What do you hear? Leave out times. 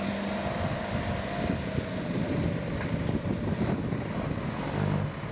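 Heavy Scania trucks' diesel engines accelerating and driving past one after another. The engine note climbs and drops back several times as they change gear.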